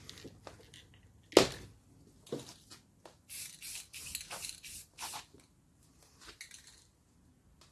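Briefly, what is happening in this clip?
Aerosol spray paint can being shaken, its mixing ball rattling in fast runs of clicks with short pauses between them.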